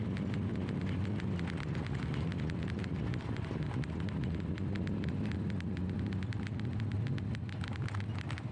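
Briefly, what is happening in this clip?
Steady low rumble with dense, irregular crackling and clicking: wind and road noise on a camera carried along a paved road during a ride.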